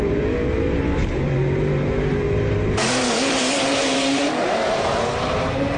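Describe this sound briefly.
Drag-race car's engine at full throttle, accelerating hard down the strip, its pitch climbing steadily.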